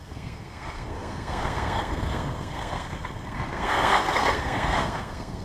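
Wind buffeting the microphone of a skier's camera, with skis hissing over packed snow; a sharp tick comes just after the start, and the ski-on-snow hiss swells loudest for about a second and a half around the middle, as in a carved turn.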